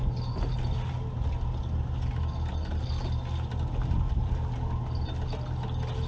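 Small outboard motor running steadily at trolling speed, a continuous low drone. A few faint light ticks come from handling the lure and bottle.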